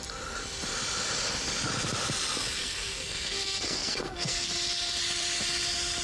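Air hissing steadily out of the open valve of an inflatable vinyl globe balloon as it slowly deflates, with a brief break in the hiss about halfway through and a few short squeaks from the vinyl being squeezed.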